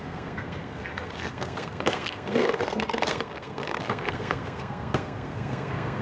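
Clear plastic clamshell food boxes being closed and wrapped by gloved hands: a run of crinkling, crackling and clicking, busiest about one and a half to three seconds in.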